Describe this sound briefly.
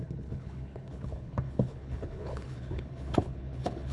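A cardboard product box being slit open with a utility knife and its lid lifted.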